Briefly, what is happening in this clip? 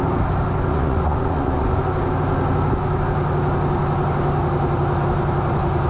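Exhaust of a 5.7-litre Hemi V8 with its mid muffler and resonators deleted, heard at the tailgate while the truck drives.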